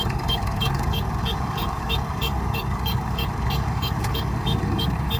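A machine's warning buzzer beeps rapidly and evenly, about three beeps a second, over the steady running of a diesel engine. It is the alarm on the Kubota combine harvester.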